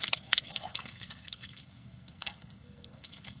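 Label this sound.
water splashing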